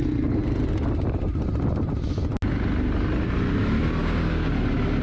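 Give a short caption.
CFMOTO CForce ATV engine running under load through deep snow, its pitch rising and falling as the throttle changes.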